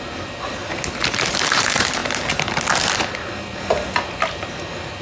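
Plastic zip-top bag crinkling as it is held open and handled, a dense crackle lasting about two seconds, then a few short, lighter rustles.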